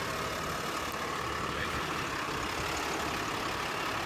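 Engine of a Ram pickup-based wildland fire truck idling steadily.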